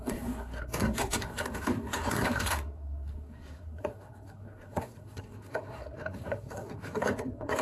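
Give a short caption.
Hands handling metal server parts: irregular clicks, knocks and rubbing.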